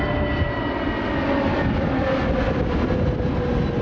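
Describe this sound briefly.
Airliner's engines as the aircraft passes close by.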